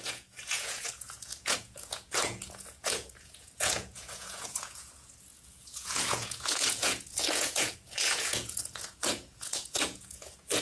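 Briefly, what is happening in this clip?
Thick glittery slime studded with foam beads being stretched, pressed and poked by hand: a quick, irregular run of sticky pops, clicks and crackles, with a couple of short lulls.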